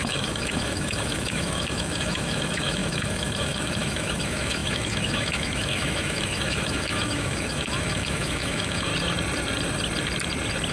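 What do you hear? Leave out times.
A steady chorus of insects chirping, high-pitched and layered, with scattered short clicks here and there.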